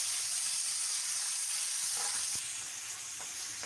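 Marinated chicken pieces sizzling in hot oil in a steel frying pan: a loud, steady hiss that drops in level about two and a half seconds in, with a knock at that moment.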